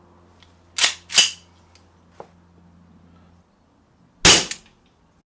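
A 1911-style CO2 pistol: two sharp clicks a little over half a second in as it is readied, then a single loud shot with the CO2 at room temperature, about four seconds in.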